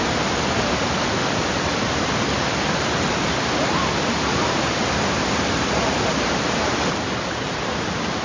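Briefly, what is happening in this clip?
Mountain stream rushing over rocks: a steady rush of water.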